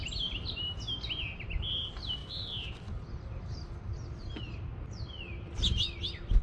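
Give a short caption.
Male house finch singing: long, jumbled warbles of rapid chirps and trills, coming and going.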